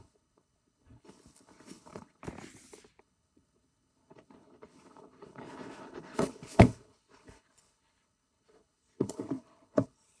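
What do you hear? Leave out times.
Cardboard toy box and its plastic tray being handled: bursts of cardboard rustling and scraping.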